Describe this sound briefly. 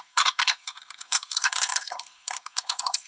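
A scatter of light, irregular plastic clicks and taps as a PC case's metal front mesh is pressed and fitted back into its plastic front-panel frame.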